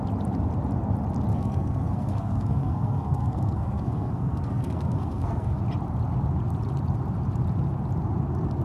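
Ducks heard faintly, with small scattered clicks and calls over a steady low rushing noise.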